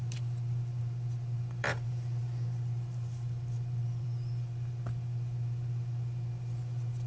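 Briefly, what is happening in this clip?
A smartphone handled on a workbench.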